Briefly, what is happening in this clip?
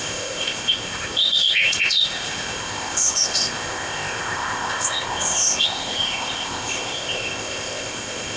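Small birds calling and chirping now and then.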